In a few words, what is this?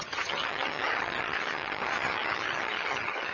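applause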